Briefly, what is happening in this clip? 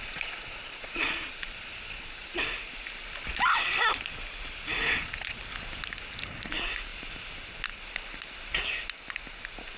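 Shallow water rushing and splashing over a rock slab close to the microphone, with many sharp clicks of water hitting the camera.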